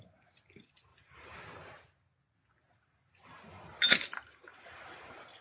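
Footsteps rustling through long grass and weeds, a few slow steps, with a sharp clink about four seconds in, the loudest sound, as something hard is struck or stepped on.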